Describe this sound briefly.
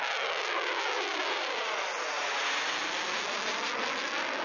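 Jet engine roar of an F-22 Raptor's two Pratt & Whitney F119 turbofans climbing out after takeoff.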